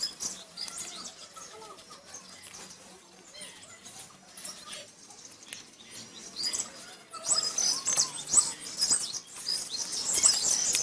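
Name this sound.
knife peeling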